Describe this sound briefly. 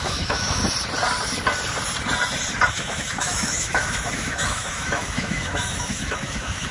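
CPR 0-6-0 steam locomotive passing slowly, hissing steam, with irregular clanks and knocks from its running gear and wheels on the rails as its wooden passenger coaches follow.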